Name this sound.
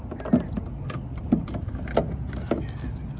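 headlight housing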